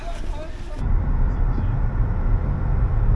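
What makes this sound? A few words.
car interior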